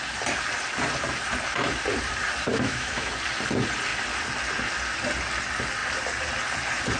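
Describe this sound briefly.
Chicken pieces and tomato frying in oil in a wok, a steady sizzle.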